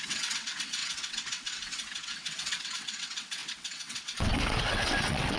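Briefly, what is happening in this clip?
Horse-drawn side-delivery hay rake rattling and clicking steadily as its ground-driven tine reel turns.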